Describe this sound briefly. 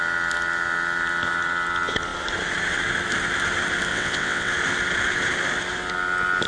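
Yamaha Y15ZR's 150 cc single-cylinder four-stroke engine at full throttle.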